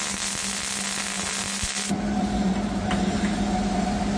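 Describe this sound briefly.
Welding on the thin sheet-steel inner structure of a car body: the welder's arc hissing in three stretches that start and stop abruptly.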